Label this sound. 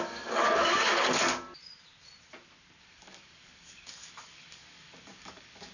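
mower engine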